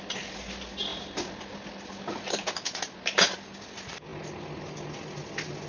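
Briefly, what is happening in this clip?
Kitchen handling noises: a run of light knocks and clicks from a bowl and dishes being moved on a table.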